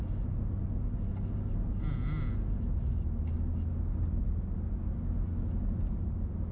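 Steady low rumble of engine and road noise heard inside a moving car's cabin. A brief, high, wavering tone sounds about two seconds in.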